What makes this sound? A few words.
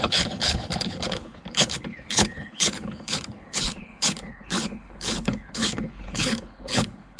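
ratchet driver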